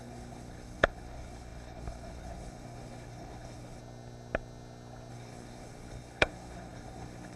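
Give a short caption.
Steady electrical hum made of several fixed tones, broken by about a dozen sharp clicks or knocks at irregular moments.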